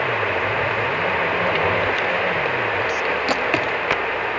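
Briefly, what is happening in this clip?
Steady hiss of a moving car's road and wind noise, picked up by a dashcam inside the cabin.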